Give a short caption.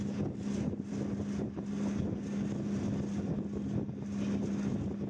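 Road and engine noise heard from inside a moving car, with wind rushing past.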